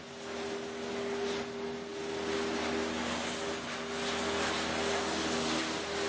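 Woodchip processing machinery running steadily: a loaded belt conveyor and its drives give a constant mechanical drone with a steady hum and a hiss of noise over it.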